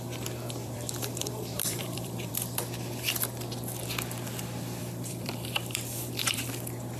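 Pink rubber balloon and rubber band being stretched, squished and tied off by hand, giving scattered sharp snaps and crackles over a steady low hum.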